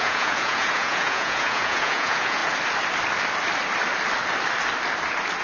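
Audience applauding steadily, starting to die away near the end.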